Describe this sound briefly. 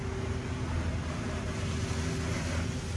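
Touch-free car wash spraying water over the car, heard from inside the cabin: a steady hiss of spray on the glass and body over a low, even hum.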